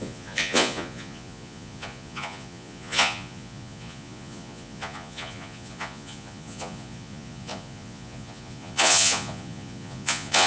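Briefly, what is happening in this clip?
A dozen or so sharp plastic clicks and snaps at irregular intervals as the plastic scanner frame of an HP F2410 all-in-one printer is pried and levered apart with a screwdriver and pry tool.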